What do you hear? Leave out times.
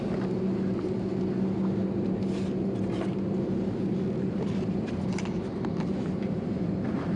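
Steady hum of an Airbus A320's cabin air system with the plane parked at the gate, one low tone running through it unchanged. Scattered short clicks and knocks from a bag and seat fittings being handled.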